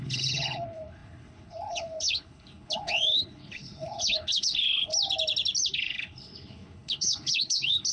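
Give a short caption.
Caged sanger (white-rumped seedeater) singing long, rapid runs of high chirps and trills, broken by a few short pauses.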